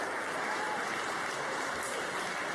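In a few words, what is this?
crowd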